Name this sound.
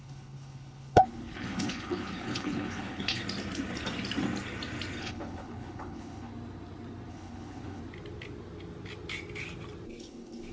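tap, vegetable peeler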